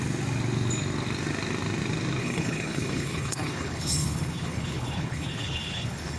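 Motor-vehicle engine running steadily close by, with traffic noise on a wet street. A sharp click comes a little under three and a half seconds in and a short high chirp just after it.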